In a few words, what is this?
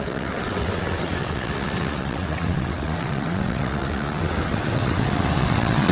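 wind noise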